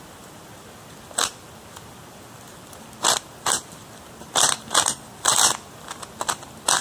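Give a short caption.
Stickerless plastic 3x3 Rubik's cube being turned quickly by hand, its layers clicking and clacking in irregular bursts of rapid turns with short pauses between them.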